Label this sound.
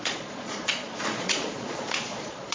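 knocking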